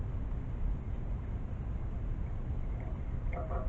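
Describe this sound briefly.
Liquid acid poured from a plastic bottle into a small glass bottle, faint against a steady low background rumble.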